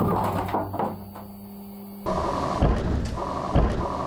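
CNC milling machine cutting metal: a steady pitched spindle whine with a high hiss. About two seconds in it changes abruptly to a noisier cutting and coolant-spray sound with several dull knocks.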